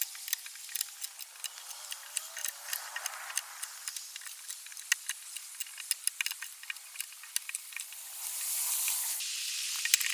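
Hand tools working a log: a dense run of small, irregular clicks over a scratchy hiss, growing louder and harsher about eight and a half seconds in.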